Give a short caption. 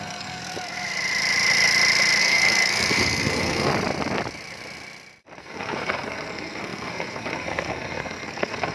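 Small motorcycle engine running as the bike rides along a rough dirt lane.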